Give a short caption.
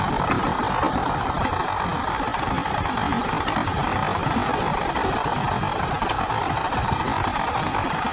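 Diesel engines of hydraulic mining excavators running with a steady, even drone while they dig.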